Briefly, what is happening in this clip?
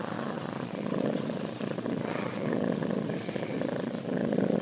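A cat purring softly and steadily.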